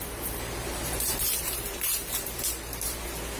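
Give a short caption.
Small plastic clicks and crinkles, about eight separate ones, as a plastic eyebrow pen and its clear plastic packaging are opened and handled.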